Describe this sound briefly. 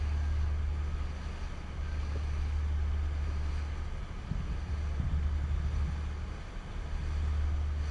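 Fishing boat under way at speed: wind rumbling on the camera microphone in uneven gusts over the steady rush of water along the hull.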